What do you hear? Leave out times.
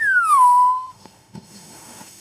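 Nias hill myna giving loud whistles.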